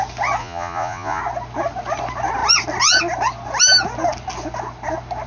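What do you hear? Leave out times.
A litter of young pit bull puppies squeaking and whimpering, many short high calls overlapping one another.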